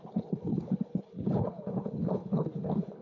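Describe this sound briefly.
Muffled underwater sound picked up by a phone sealed in a waterproof case: low churning and gurgling of water with frequent knocks and clicks against the case.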